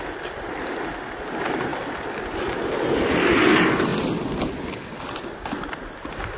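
Inline skate wheels rolling on rough asphalt as a skater passes close by: a rolling hiss that swells to its loudest about three and a half seconds in, then fades as he skates away.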